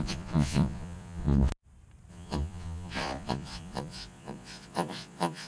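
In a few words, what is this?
ratchet wrench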